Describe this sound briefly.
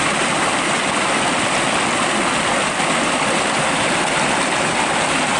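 A shallow rocky stream rushing steadily over stones and small rapids.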